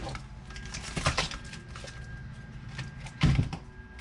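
Handling sounds on a workbench as a sheet of foil-backed sound-deadening material is laid out and measured with a tape measure: a light knock about a second in and a sharper, louder knock about three and a half seconds in.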